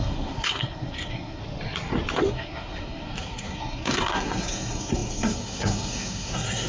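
Sharp metallic clicks and taps, scattered and in small clusters, as pliers work a topwater lure's hooks out of a largemouth bass's mouth.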